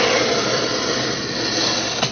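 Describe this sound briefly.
Corrugated cardboard shipping box being opened by hand: a few light taps.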